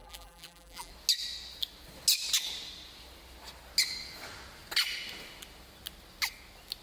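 A young monkey giving short, shrill squeals and screeches, about seven of them, each lasting a fraction of a second, over a low steady hum.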